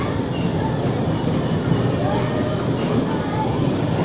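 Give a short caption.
Electric bumper cars running on the ride's metal floor.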